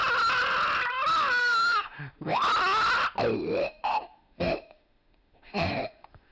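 Domestic cat growling and yowling at a frog hand puppet pushed in its face: one long, loud, wavering yowl, then a string of shorter rising-and-falling yowls that grow fainter, the sound of an annoyed, defensive cat.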